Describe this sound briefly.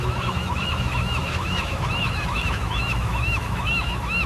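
A large flock of marbled godwits calling continuously: many overlapping short calls, each rising and falling in pitch, in a dense unbroken chorus.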